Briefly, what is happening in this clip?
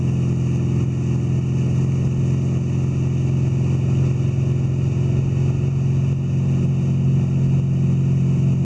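Motorboat engine running steadily at towing speed, a loud even drone, with the rush of the churning wake over it.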